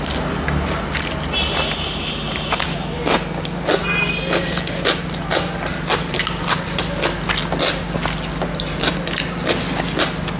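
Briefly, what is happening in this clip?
Close-up chewing of rice and fried leafy greens.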